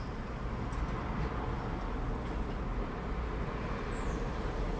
inner yard with pigeons and train
5 February